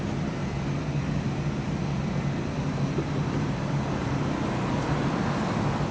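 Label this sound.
light rail train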